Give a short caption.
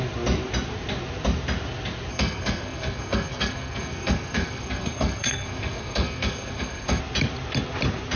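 A hammer tapping an iron ring on the horn of a steel anvil, rounding and sizing the ring.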